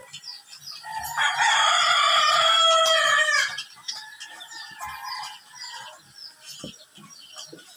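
A rooster crows once, a single call of about two and a half seconds starting about a second in. Faint small bird chirps and soft taps of handling lie around it.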